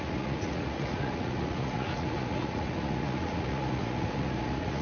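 Cabin noise inside a Boeing 787 Dreamliner on approach: a steady, even rush of engine and airflow noise, with a faint steady high tone running through it.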